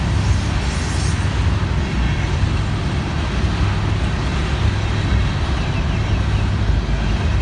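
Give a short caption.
Freight train of oil tank cars rolling past: a steady rumble of steel wheels on rail.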